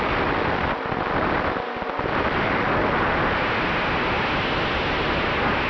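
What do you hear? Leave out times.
Loud airflow noise rushing over the microphone of a camera riding on an RC P-47D in flight, with the faint steady tone of its brushless electric motor and four-blade propeller underneath.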